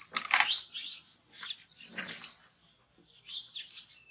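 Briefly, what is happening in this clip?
Large kitchen knife slicing the rind off a fresh pineapple in a quick run of short, crisp cuts, mixed with the rustle of a plastic bag as a baby monkey paws at the pineapple pieces on it.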